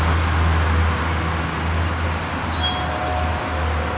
Wil, Switzerland - Street sounds and 8am church bell
Wil waking up on a Sunday morning. Cars passing, mopeds and the 8am church bell.